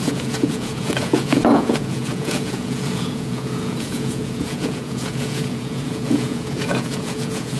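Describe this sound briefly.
Handling and wiping of a field-stripped Glock 19's slide and parts: scattered clicks and knocks of the steel slide and parts bumping and being set down on the table.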